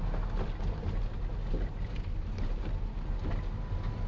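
Campervan driving along a mountain road: a steady, loud low rumble of engine and road noise, with no clear engine note.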